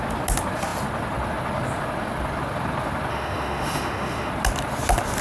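A few separate computer keyboard keystrokes over a steady faint hiss: one about half a second in, then two close together near the end.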